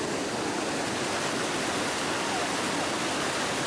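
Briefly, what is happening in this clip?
Muddy water cascading in a foaming rush into a shallow pool: a steady, unbroken rush of falling water.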